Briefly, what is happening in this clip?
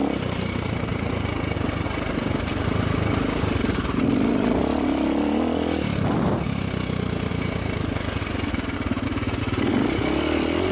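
450 cc enduro dirt bike engine under way, revving up and dropping back again and again as the rider opens and closes the throttle and shifts gear.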